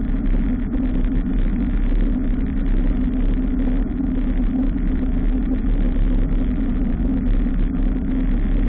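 Steady, loud rumble of wind and road noise on the microphone of a camera travelling on a moving bicycle, with no change or separate events.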